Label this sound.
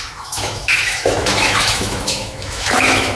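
footsteps in water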